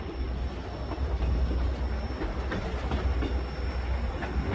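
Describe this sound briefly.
White Pass railway car rolling along the track: a steady low rumble with scattered clacks from the wheels and rails.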